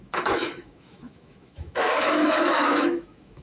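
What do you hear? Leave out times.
Handling noise from hands and a screwdriver working on a motorcycle airbag vest's trigger mechanism: a few light clicks.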